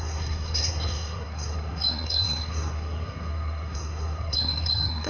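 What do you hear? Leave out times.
Great tits cheeping.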